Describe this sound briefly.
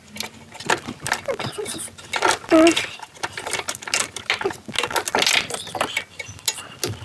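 Irregular plastic clicks and rattles of wiring-harness connectors and clips being handled and unplugged by hand, with a few sharper clicks.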